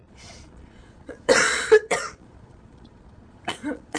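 A person coughing: one loud cough about one and a half seconds in, a shorter one right after, and another short cough near the end.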